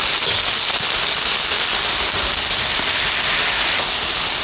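Tofu and cauliflower stir-fry sizzling in a steel wok over a gas flame: an even, high hiss with a few faint ticks that slowly fades.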